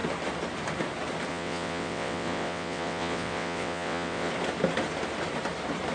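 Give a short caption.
Steady soft rain-like hiss with faint scattered ticks.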